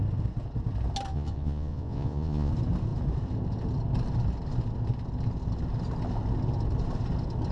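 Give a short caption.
Cockpit noise of a Bombardier Global Express business jet on final approach and landing: a steady rush of airflow and engine noise from its turbofans.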